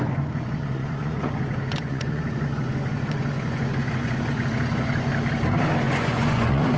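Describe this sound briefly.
Nissan GQ Patrol 4WD's engine running steadily at low revs as it crawls down a steep track.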